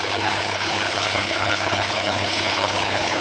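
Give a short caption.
New Holland G210 tractor engine running steadily under load, pulling and driving a 6 m Maschio Gaspardo rotary harrow through tilled soil.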